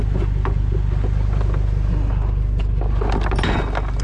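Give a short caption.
Pickup truck engine idling steadily.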